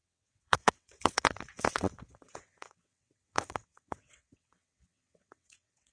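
A cat biting and chewing at something held in its paws: a dense run of sharp clicks about half a second in, another short run just past the middle, then a few faint scattered clicks.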